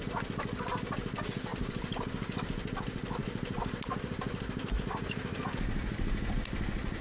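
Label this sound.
engine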